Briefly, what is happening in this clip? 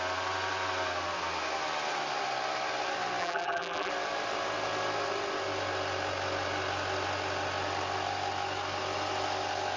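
A Bosch test bench drives a Bosch H-series inline diesel injection pump under test. It makes a steady machine hum of several steady tones.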